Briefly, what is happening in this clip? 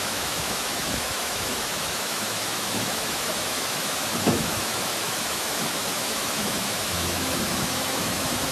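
Waterfall: a steady rush of water falling down a rock face into a pool.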